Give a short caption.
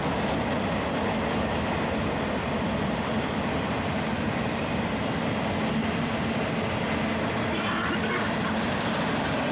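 Freight train cars rolling past at close range: a steady, loud rumble and clatter of steel wheels on the rail.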